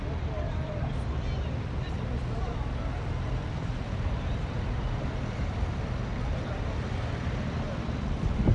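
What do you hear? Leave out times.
Busy city-street traffic: a steady low rumble of cars and buses, with passersby talking faintly.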